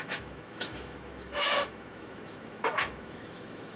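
Hand deburring tool scraping the cut end of a hard water-cooling tube in a few short strokes that stop about half a second in. About one and a half seconds in comes one louder, short burst of noise, then two quick clicks near three seconds.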